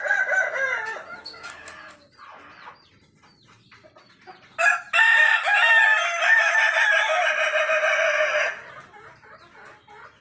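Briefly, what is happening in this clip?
Roosters crowing one after another: six long crows, one of them fainter.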